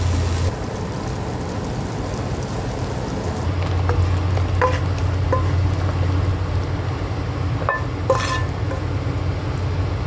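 Kitchen sounds: a steady low hum with a few light clinks of kitchenware, which come around the middle and again near the end, each ringing briefly.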